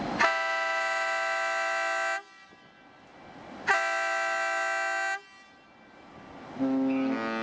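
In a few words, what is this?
ship horn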